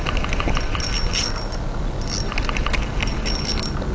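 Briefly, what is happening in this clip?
Spinning reel being cranked by hand, a rapid soft clicking in two spells, with faint high chirps scattered over it.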